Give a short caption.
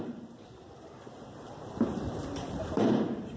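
A series of four sharp cracks or bangs at uneven intervals, each ringing out briefly.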